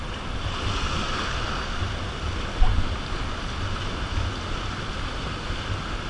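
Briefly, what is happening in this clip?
River water rushing and splashing around a paddled raft.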